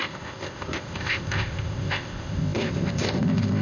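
A folding camping table with a plastic top and metal legs being lifted and handled, giving a few scattered knocks and clicks, the sharpest about three quarters of the way through.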